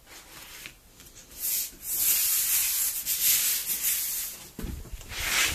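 A sheet of paper rubbing and sliding across a wooden table in long hissing strokes, with a soft thump near the end.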